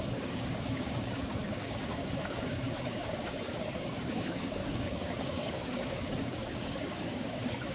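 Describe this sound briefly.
Mountain valley stream flowing steadily over rocks, a continuous gurgling and trickling with a rolling, bubbling quality.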